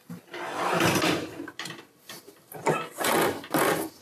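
Hotronix Fusion IQ heat press being closed: the loaded lower platen slides back in on its drawer rails with a rumbling scrape, then the upper heat platen is swung over and clamped down, with clicks and a loud clunk near the end.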